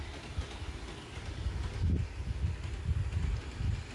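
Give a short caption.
Model passenger train running around a loop of track: a low, uneven rumble of motor and wheels on the rails.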